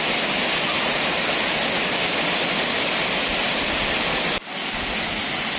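Steady rush of river water pouring over a low concrete weir. About four seconds in it cuts off abruptly to a quieter steady hiss.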